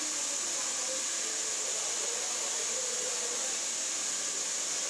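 Handheld hair dryer blowing steadily while a client's hair is styled, cutting off at the very end.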